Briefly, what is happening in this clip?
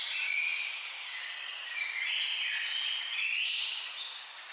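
Many small birds chirping and calling over one another, a dense, continuous chorus of short high chirps that swells and fades a little.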